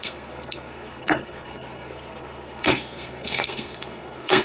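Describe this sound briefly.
Trading cards and plastic card holders being handled on a table: about five sharp clicks and taps.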